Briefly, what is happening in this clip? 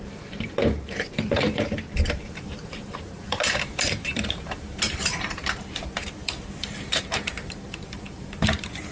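Irregular sharp clicks, taps and rattles of hard plastic and metal as an AMD stock CPU cooler is handled and seated on the motherboard's socket, its clips hooked onto the retention bracket.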